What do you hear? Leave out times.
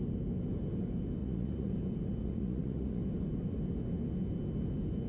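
Steady in-flight cabin noise of a Boeing 737-200: a low rumble from its Pratt & Whitney JT8D turbofans and the airflow, with a faint steady high whine.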